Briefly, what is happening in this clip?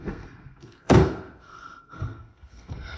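A hand slapping an inflated rubber balloon again and again, a string of dull thunks.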